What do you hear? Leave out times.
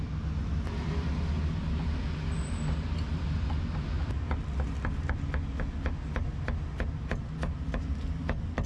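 Meat cleaver chopping roast pork on a thick wooden chopping block.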